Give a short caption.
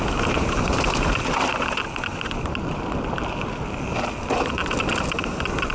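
Canyon Strive enduro mountain bike rolling fast down a loose gravel trail: a continuous rumble of knobby tyres on gravel, with the bike rattling and clicking over the bumps.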